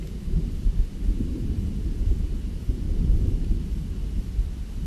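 Low, gusting rumble of wind buffeting the microphone.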